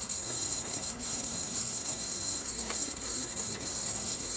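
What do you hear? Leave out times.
DJI Zenmuse Z15n gimbal's brushless motors giving off a steady, high-pitched hiss while the camera is steered in pan under joystick control.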